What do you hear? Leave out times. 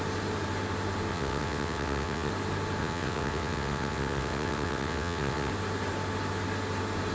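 A steady low mechanical hum from a running motor or appliance, even in level throughout, with a few faint, brief ticks on top.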